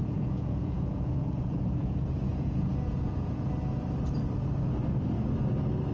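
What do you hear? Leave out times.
Steady running noise inside a moving train carriage: an even low rumble of the train travelling along the line, with a couple of faint high ticks.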